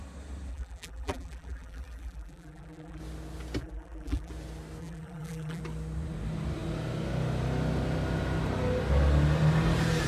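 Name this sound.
truck engine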